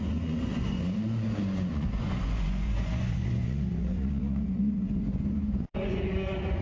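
Historic Ford Escort rally car's engine revving up and down at low speed, then rising steadily in pitch as the car pulls away. After a brief break about five and a half seconds in, another rally car's engine is heard running.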